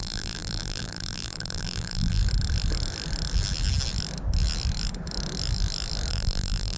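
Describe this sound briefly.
Fixed-spool spinning reel being wound in.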